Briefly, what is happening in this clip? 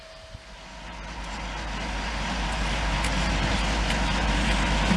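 ST44 (M62-type) diesel locomotive's two-stroke V12 engine running as it shunts a string of hopper wagons past, with the wagon wheels clacking over rail joints.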